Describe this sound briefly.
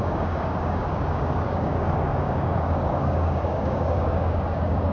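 Steady roar of highway traffic.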